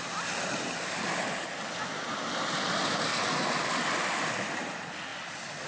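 Small sea waves breaking and washing up a gravelly beach at the water's edge, the surf swelling to a peak about halfway through, easing, then building again near the end.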